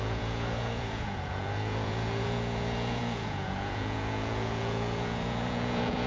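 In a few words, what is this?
scooter engine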